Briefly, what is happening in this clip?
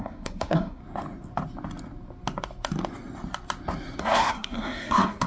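Small hard-plastic clicks, taps and scrapes as a PVC figure is handled and its foot worked onto a peg of its display base.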